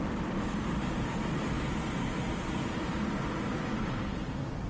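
Sonofresco 1 kg gas-fired fluid-bed coffee roaster running steadily, its hot-air blower churning the beans, with one sharp click near the end. The roast has reached first crack.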